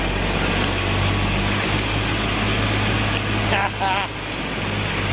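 Kubota 4x4 diesel utility vehicle's engine running at a steady low idle-like speed as it crawls over a cardboard bridge. A person's voice cuts in briefly about three and a half seconds in.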